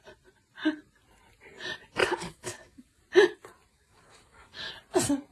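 Short, irregular bursts of snuffling and mouth noises from a Great Dane puppy mouthing a cat's head.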